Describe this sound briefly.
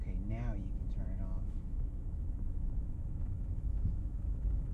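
Steady low rumble of engine and road noise from a truck driving at road speed, heard from inside the cab.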